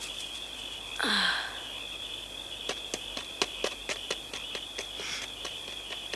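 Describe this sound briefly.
Crickets chirping steadily in a soundtrack ambience.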